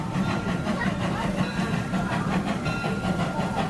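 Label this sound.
steam train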